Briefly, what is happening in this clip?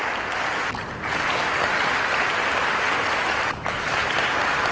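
Audience applauding steadily.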